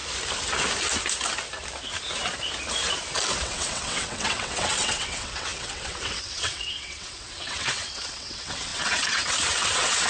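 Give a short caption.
Dry leaf litter and bamboo undergrowth rustling and crackling as a person moves through on foot, with footsteps and sharp snaps of twigs.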